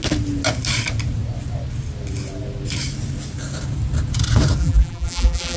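A few sharp clicks and rustles, a quick cluster about a second in and another near the end, over a faint steady background hum. The source is most likely the phone being handled.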